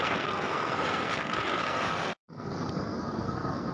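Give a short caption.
Scooter ride: heavy wind buffeting the microphone over the scooter's running motor.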